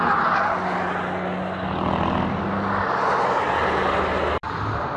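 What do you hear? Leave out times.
Several cars' engines running hard as they drive past on a race track one after another, their sounds overlapping.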